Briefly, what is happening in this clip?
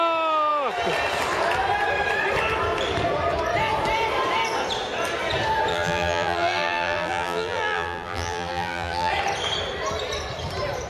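Basketball game in a gymnasium: a ball dribbled on the hardwood floor under constant shouting and calls from players and spectators, echoing in the large hall.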